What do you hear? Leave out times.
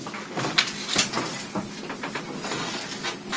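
Rustling and handling of a cloth costume, with scattered small knocks.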